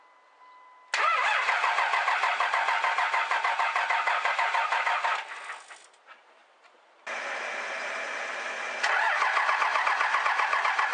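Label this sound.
diesel engine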